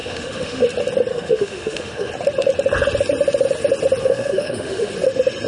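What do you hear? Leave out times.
Muffled underwater bubbling and rushing air, plausibly from the divers' air-fed sea-walk helmets venting, heard with the recording device underwater.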